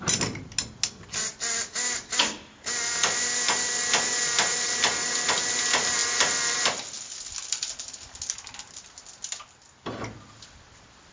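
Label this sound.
pneumatic tool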